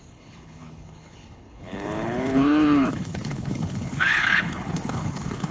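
A cow moos once, a long call rising and then falling in pitch, about two seconds in. About a second later comes a short harsh squawk from a hyacinth macaw.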